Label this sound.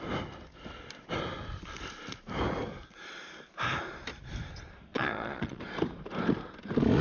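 dirt bike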